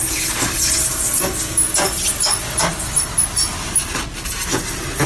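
Pocket knife blade scoring foil-faced EPS foam insulation board as it is drawn down the sheet along a tape measure: a scratchy scraping with many small clicks and crackles, easing off a little about four seconds in.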